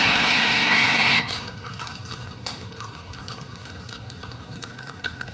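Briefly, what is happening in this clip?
Nespresso Pixie capsule espresso machine's pump buzzing steadily with a hissing edge while it forces water through the capsule and brews coffee into the cup.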